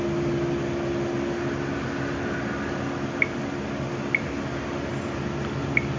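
Three short, high beeps from a Samsung Galaxy 550 phone's touch-feedback sound as its menu items are tapped, over a steady background hum with several low tones.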